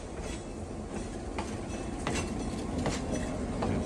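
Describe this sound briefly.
Passenger cars of a train rolling past at low speed, the wheels clicking irregularly over the rail joints.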